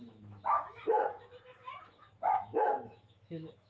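A dog barking: two pairs of short barks, the second pair about a second and a half after the first.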